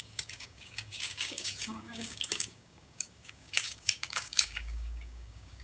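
Paper candy cup and wrapper crackling and rustling as a boxed chocolate is picked out and unwrapped by hand, in a run of quick, sharp crackles. A low rumble comes in near the end.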